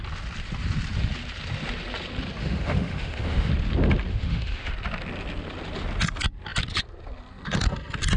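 Mountainboard wheels rolling over a dirt trail, a steady rumbling rush with wind buffeting the microphone. From about six seconds in come a handful of sharp crunches and clatters.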